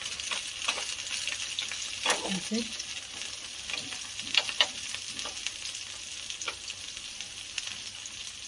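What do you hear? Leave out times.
Litti dough balls sizzling steadily in ghee in a hot appe pan, with scattered clicks of a spoon against the pan as they are turned.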